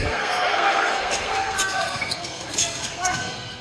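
Basketball game sound in a gym: a basketball bouncing on the hardwood court amid crowd voices, with short squeaks in the mix.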